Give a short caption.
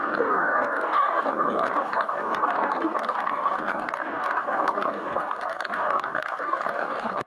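Underwater sound picked up by a camera held below the surface while snorkeling: a steady, muffled water rush with many scattered sharp clicks.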